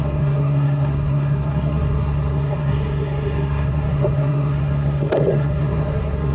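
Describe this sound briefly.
Fishing boat's engine running steadily with a low, even hum.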